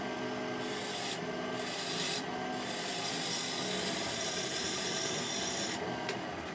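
Sandpaper held by hand against the face of a red oak blank spinning on a wood lathe: a steady rasping hiss over the lathe motor's faint hum. The sound fades out over the last second or so.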